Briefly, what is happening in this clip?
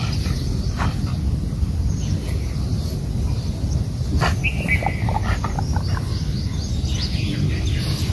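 Outdoor ambience.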